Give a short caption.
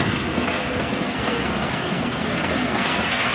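Pakistan Railways Jaffer Express passenger train running along the track: steady wheel-on-rail rumble and clickety-clack of the coaches, heard from an open coach window.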